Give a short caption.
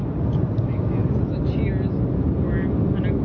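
Steady low roar of airliner cabin noise from the engines and airflow.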